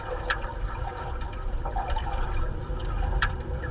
Kos, Greece, metallic construction
contact microphone recordings